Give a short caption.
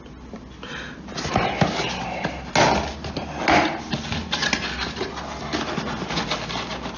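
Cardboard speaker carton and its packaging being handled and opened.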